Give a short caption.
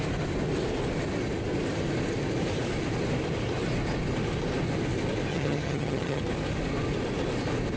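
Freight train flatcars rolling past: a steady rumble of steel wheels on rail with clickety-clack over the rail joints.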